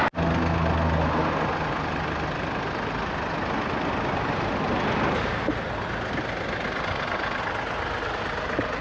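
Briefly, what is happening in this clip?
Motor vehicles on a road.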